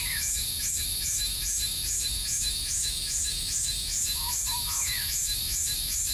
Beitou, Taipei - Morning
Morning in the park, Sony PCM D50 + Soundman OKM II
台北市 (Taipei City), 中華民國, 22 June 2012